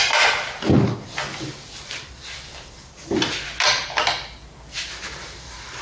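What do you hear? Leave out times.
Irregular knocks, clicks and scrapes of chainsaw parts and packaging being handled during unboxing and assembly.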